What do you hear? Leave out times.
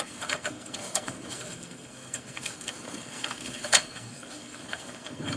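Scattered light clicks and taps of sheet-metal chassis parts and cables being handled.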